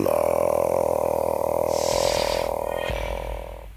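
Choir holding a sustained chord over a very deep bass note, fading out toward the end.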